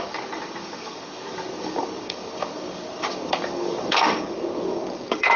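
Metal parts of a disassembled Briggs & Stratton mower engine handled by hand as the crank is turned and the camshaft is taken out: light scattered clicks, then two louder metallic clanks about a second and a half apart, the second ringing briefly.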